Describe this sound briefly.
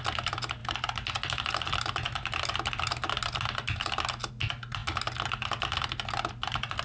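Fast, continuous typing on an X-Bows ergonomic mechanical keyboard with Gateron Brown tactile switches and stock keycaps: a dense stream of key clacks broken by a few short pauses.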